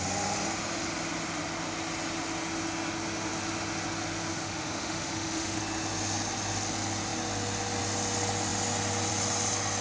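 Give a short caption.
Claas forage harvester and John Deere 6860 tractor running steadily while harvesting maize.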